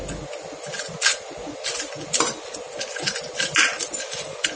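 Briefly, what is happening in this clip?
Knife and fork cutting an air-fried breaded chicken breast cutlet on a plate: a string of short crunching cuts through the crisp crust, with the metal clinking and scraping on the plate.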